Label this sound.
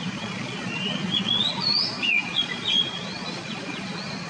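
songbird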